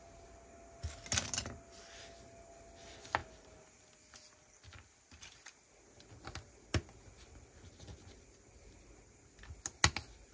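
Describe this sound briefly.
Lego plastic pieces being handled and built.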